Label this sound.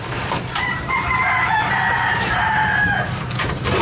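rooster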